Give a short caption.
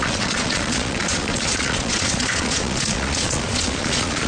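Silicone basting brush dabbing and sweeping sticky chili seasoning paste onto flattened deodeok roots on parchment paper.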